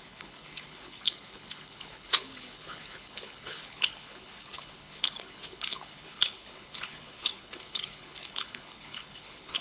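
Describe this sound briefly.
Two people eating chicken leg pieces and rice by hand.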